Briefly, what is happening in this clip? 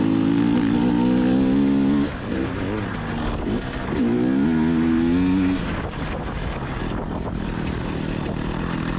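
300 cc two-stroke enduro motorcycle being ridden, its engine revving up and down over and over as the rider works the throttle.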